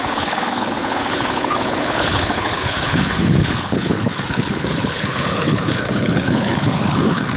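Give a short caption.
Engine and 19x8 propeller of a radio-controlled 3DHS Extra 330LT model aerobatic plane running in flight.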